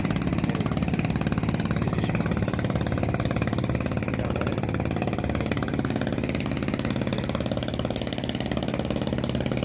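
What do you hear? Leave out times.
A boat engine running steadily, with even low tones that hold throughout.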